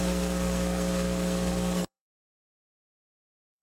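Steady electrical mains hum with a stack of overtones on the recording's soundtrack. It cuts off suddenly to dead silence about halfway through.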